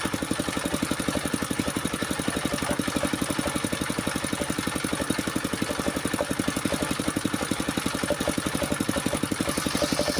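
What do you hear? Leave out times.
Engine-driven circular saw bench running steadily with a fast, even engine beat, its large blade ripping wooden beams into planks now and then.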